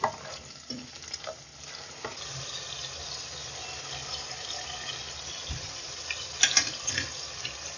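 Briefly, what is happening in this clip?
Goat meat and yogurt sizzling gently in hot oil in a pot while being stirred and turned with a spatula, with a few light knocks and scrapes against the pot. This is the bhuna stage, frying the meat down with its spices and yogurt.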